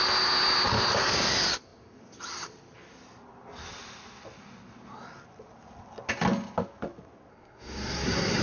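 Cordless drill boring a 3/16 pilot hole through the bracket into the stainless steel air cleaner shell: the motor whines and the bit grinds through metal, then it cuts off sharply about one and a half seconds in. A few sharp clicks follow about six and a half seconds in, and a steady hum with hiss starts near the end.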